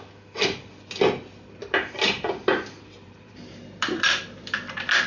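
Light metallic clinks and taps of hand tools and bolts against an A-Series engine's covers as they are fitted and bolted up: scattered single clinks, a pause, then a quick cluster about three and a half seconds in.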